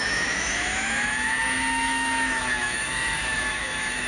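HCP100S micro RC helicopter flying: a high, steady whine from its motor and rotors that climbs slightly in pitch during the first second or so and then holds.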